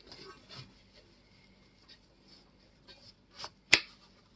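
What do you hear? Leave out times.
Handling sounds of a paintbrush dabbing white paste onto an antique iron hammer axe.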